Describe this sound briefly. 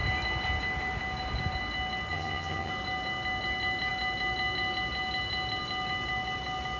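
Railway level-crossing warning bell ringing rapidly and steadily while the half-barriers rise after the train has passed.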